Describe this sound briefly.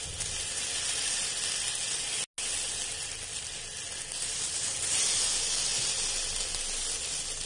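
Chila batter sizzling on a hot, oiled ordinary tawa.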